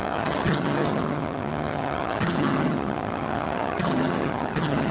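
Pyrotechnic firecrackers banging in a stadium crowd: about five sharp bangs, two close together near the start, over the steady noise of the crowd.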